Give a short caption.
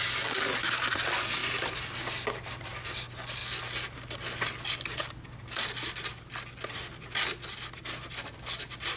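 Card stock paper rustling, scraping and crinkling as folded paper pieces are handled and pressed together, with small taps and clicks.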